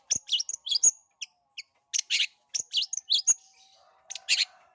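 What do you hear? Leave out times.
Long-tailed shrike singing: a fast, rambling run of high, scratchy chattering notes.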